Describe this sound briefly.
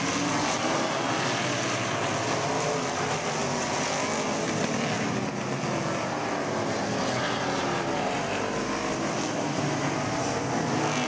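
Several stock car racing engines running together as the field circulates the oval, their pitches rising and falling in overlapping glides as cars accelerate and pass.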